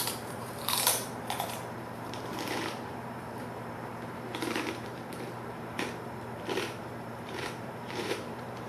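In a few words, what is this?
chewing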